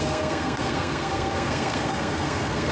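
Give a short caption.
A cooking spoon scraping and knocking against a stainless steel pot while chopped beef is stirred as it sautés.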